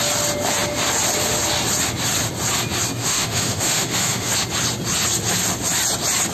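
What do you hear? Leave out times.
Scouring sponge scrubbed back and forth over the quilted fabric side of a mattress.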